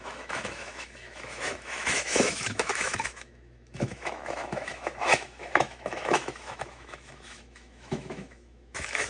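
Small cardboard box being opened and handled: rustling and scraping of the cardboard, with scattered sharp clicks and knocks.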